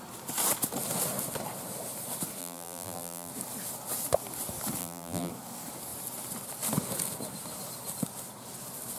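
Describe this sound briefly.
Distant, indistinct voices of players training on a field, with scattered sharp thuds and smacks from the drills.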